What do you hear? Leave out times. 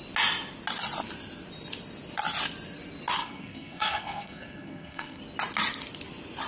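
Steel spoon stirring raw prawns coated in chilli powder and salt in a bowl.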